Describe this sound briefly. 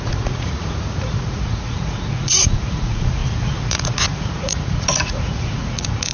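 White 14-inch nylon zip tie being threaded and pulled through its locking head, the ratchet giving sharp irregular clicks and short runs of clicks. A steady low rumble lies under them.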